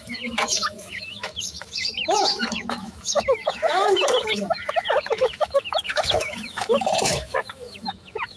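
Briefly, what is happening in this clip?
Francolin chicks and an adult calling with many short, high chirps and soft clucks, in scattered bursts, over light clicks and scratches as they peck in dry soil.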